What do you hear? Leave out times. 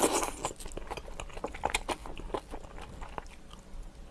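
Close-up chewing of rice and crisp cabbage kimchi: steady wet crunching and mouth clicks.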